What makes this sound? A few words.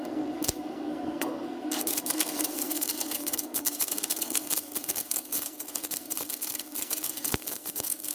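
welder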